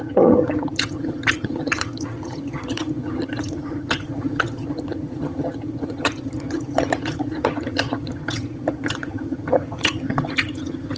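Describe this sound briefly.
Close-up mouth sounds of a person eating rice and mutton curry by hand: wet chewing, lip smacks and many short clicks.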